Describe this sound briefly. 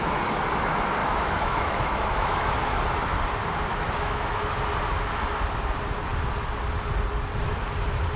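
Road traffic noise from a city boulevard, with a steady low rumble of wind on the microphone while cycling.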